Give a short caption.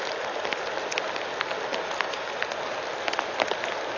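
Steady rush of a swollen, fast-flowing river, with scattered light ticks over it.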